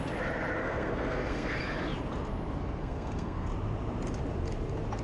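Steady rushing road and wind noise from riding a bicycle on a street, wind buffeting the action camera's microphone. There is a brief higher-pitched sound for about two seconds near the start.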